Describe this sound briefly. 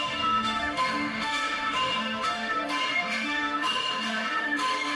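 Full peal of three swinging church bells tuned a', c'' and d''. Their strokes overlap in an irregular, continuous clangour while the low hum notes ring on steadily.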